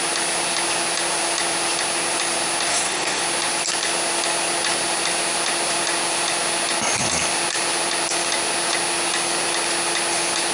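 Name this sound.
ticking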